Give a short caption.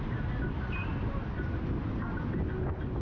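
Loud, steady road noise of a ride along a city street, heavy wind rumble on the microphone, with a few faint short high tones.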